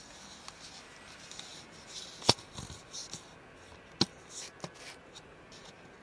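A cat crunching dry kibble from a plastic tub: a run of small, crackly crunches, with two sharp clicks, one a little under two and a half seconds in and one about four seconds in.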